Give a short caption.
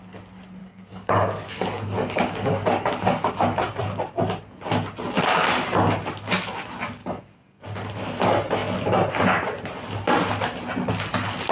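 Plastic stretch wrap and packing tape crinkling, crackling and tearing as a parcel is peeled and cut open with scissors, in an irregular run of rustles and sharp clicks.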